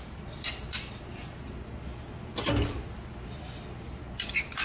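Light clicks and taps of kitchen utensils and a container being handled, with one louder knock a little past halfway through.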